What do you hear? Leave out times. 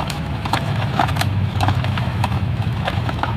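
Irregular light clicks and knocks of small hard objects, a dozen or so, over a low steady hum.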